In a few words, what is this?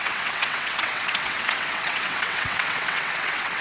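applause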